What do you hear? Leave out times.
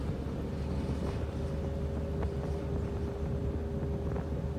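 A ferry's engines run steadily under way, a loud constant drone mixed with the rush of water churning in the wake.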